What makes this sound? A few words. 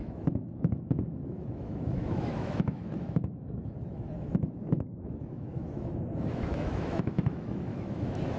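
fireworks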